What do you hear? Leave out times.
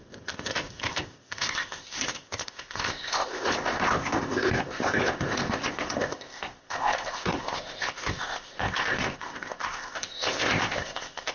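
Clear plastic packaging crinkling and rustling in irregular bursts with small clicks as an item is handled and unwrapped by hand.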